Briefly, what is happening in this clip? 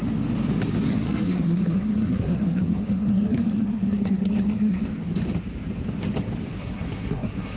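Small park ride train running along its track, heard from aboard: a steady low rumble of the locomotive and wheels, with faint clicks.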